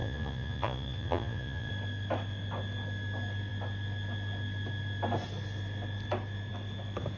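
Miele Professional washing machine running in the main wash of a 95 °C cottons program: a steady motor hum with a thin high whine, and a scattered series of sharp plastic clicks and knocks.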